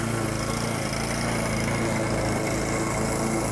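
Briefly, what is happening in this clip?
Walk-behind petrol lawn mower engine running steadily while cutting grass.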